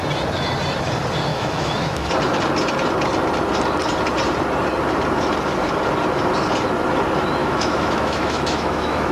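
Steady road and engine noise from inside a van driving on a motorway. About two seconds in it changes to the noise in the back of the moving van among the dog cages: a denser rumble with light rattles and clicks.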